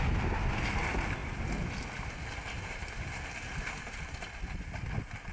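Demolition charges blasting at the base of a tall factory chimney: a loud boom at the very start, then a long rumble that slowly fades as the chimney tips over.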